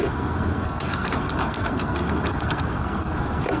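Steel sockets clicking and clinking against each other and the plastic case as a hand sorts through a socket set: a run of light, irregular clicks, with a louder click just after the start and another near the end.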